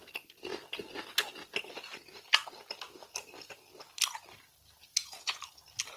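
Chewing a mouthful of crisp raw green mango close to the microphone: irregular crunches and wet mouth clicks, several a second.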